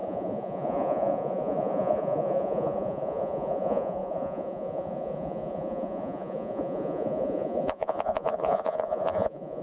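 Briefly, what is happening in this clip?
Hurricane wind blowing steadily outside, heard from inside a house.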